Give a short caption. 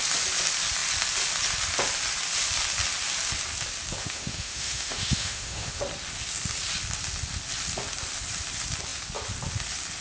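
Maitake mushrooms sizzling in a frying pan on medium heat while a spatula stirs them, with scattered light scrapes and taps of the spatula against the pan.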